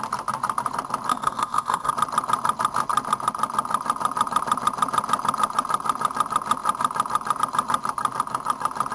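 Homemade fan Stirling engine running steadily, its moving parts clicking in a rapid, even rhythm.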